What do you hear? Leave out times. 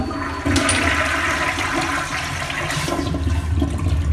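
Foot-pedal flushometer on an American Standard compact toilet flushing.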